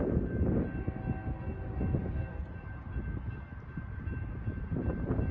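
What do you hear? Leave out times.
Railroad crossing warning bell ringing steadily while the gate arms lower, over a heavy low rumble.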